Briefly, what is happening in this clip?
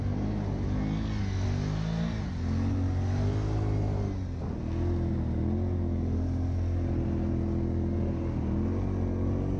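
Can-Am Outlander 570's Rotax V-twin engine running with the ATV standing still.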